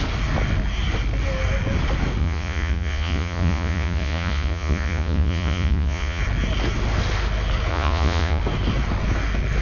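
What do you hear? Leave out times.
Steady wind buffeting the microphone over a moving motorboat, with water rushing along the hull.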